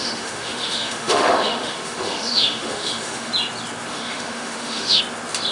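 Small birds chirping: a run of short, falling chirps, about two a second, with a brief louder hiss about a second in.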